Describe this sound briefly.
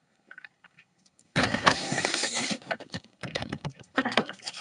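Close handling noises: irregular bursts of rustling and scraping with many small clicks, from hands working a small pointed tool and a thin blue plastic strip.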